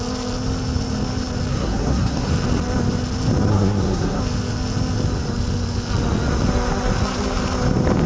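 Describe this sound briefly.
Camera drone's electric motors and propellers humming steadily while it hovers, heard from the drone's own on-board camera.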